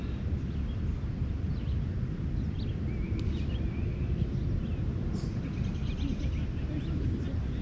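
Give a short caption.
Outdoor field ambience: a steady low rumble of wind on the microphone.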